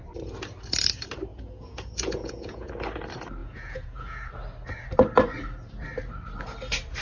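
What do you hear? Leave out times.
Hand tools clicking and knocking on the alloy cylinder head of a Yamaha RX100 two-stroke engine as its nuts are run down with a socket tool.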